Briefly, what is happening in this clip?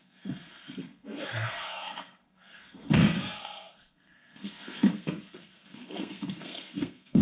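A person's body thudding, shuffling and rolling on foam floor mats during solo grappling drills, with heavy breathing.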